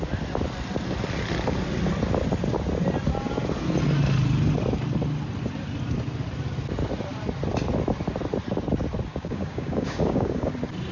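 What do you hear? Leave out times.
Street traffic: motor vehicle engines running and passing, with a steady low hum and scattered knocks and rustles.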